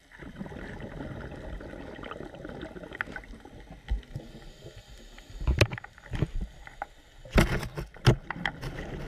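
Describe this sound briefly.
Scuba diver's regulator breathing heard underwater, with stretches of steady hiss and clusters of crackling exhaled bubbles.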